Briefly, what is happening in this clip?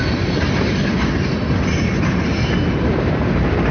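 Freight train cars rolling past close by at a steady speed, the wheels rumbling and clattering over the rails. Short high wheel squeals come and go now and then.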